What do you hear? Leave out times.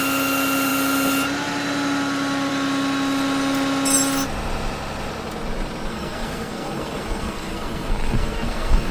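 Rollback tow truck's engine and hydraulic winch system whining steadily while pulling a pickup up the tilted bed, broken by abrupt cuts.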